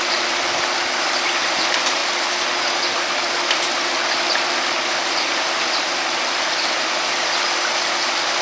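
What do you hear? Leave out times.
Shallow stream running steadily over rocks.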